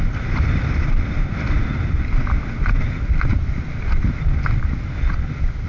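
Wind buffeting the camera microphone as an uneven low rumble, with a few faint clicks scattered through it.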